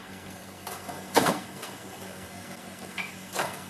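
The metal door of a Zanolli commercial oven being shut with a single bang about one and a half seconds in, over a steady low hum.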